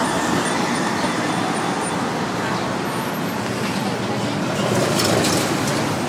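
City street ambience: a steady hum of passing traffic.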